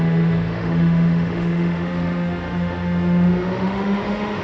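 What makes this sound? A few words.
tractor engine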